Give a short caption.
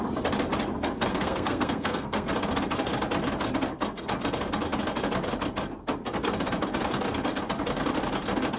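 Type 69-II tank's 38.8-litre V12 diesel engine running with a loud, steady, rapid clatter, its fuel-injection pump timing just moved by one tooth.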